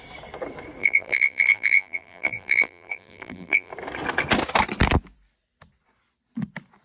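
Plastic toy parts clicking and rattling as the toys are handled, over a faint steady high whine. This ends in a louder rush of noise and knocks that cuts off suddenly about five seconds in.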